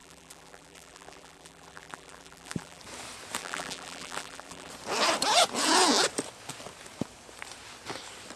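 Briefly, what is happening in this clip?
Zipper of a camera backpack being zipped.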